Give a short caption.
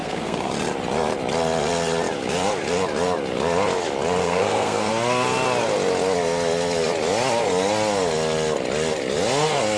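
Stihl two-stroke chainsaw running, its engine pitch swinging up and down over and over as the throttle is worked.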